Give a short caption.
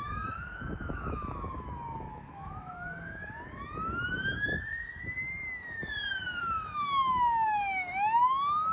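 Emergency vehicle siren in a wail pattern.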